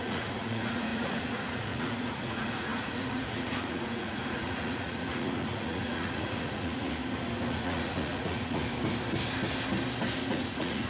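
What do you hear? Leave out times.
Loaded-length coal train's hopper cars rolling past: a steady rolling noise of steel wheels on rail, with clicks as the wheels cross rail joints.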